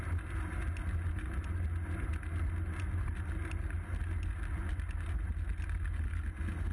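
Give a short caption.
Steady low rumble of wind and road vibration on a seat-post-mounted GoPro Hero 2 as a bicycle rolls along the road.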